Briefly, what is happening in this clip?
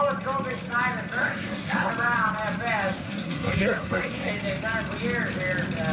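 International 966's six-cylinder IH diesel pulling the sled at full throttle, its revs slowly sagging under the load.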